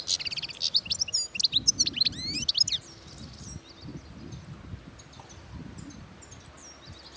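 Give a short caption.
Wild-caught European goldfinch singing in a cage: rapid, liquid twittering in bursts.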